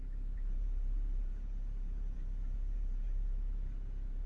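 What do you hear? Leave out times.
Steady low rumble on a small fishing boat.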